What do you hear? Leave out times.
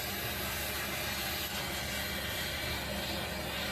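Oxy-fuel cutting torch running with a strong, steady hiss as it cuts through a steel nut on the track adjuster spring's rod, throwing sparks.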